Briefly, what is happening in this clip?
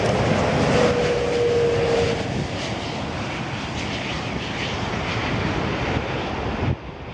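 A Boeing 787 Dreamliner's twin jet engines on landing approach, growing louder as the airliner passes low and close.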